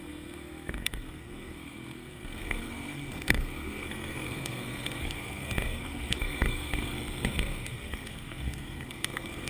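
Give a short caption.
A 2013 Yamaha XT250's air-cooled single-cylinder engine idles, with a couple of sharp knocks.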